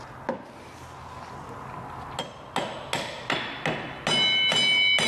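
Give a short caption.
Mallet tapping a scooter's front axle through the fork: a single tap.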